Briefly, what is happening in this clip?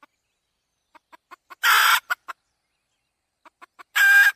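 Red junglefowl hen calling.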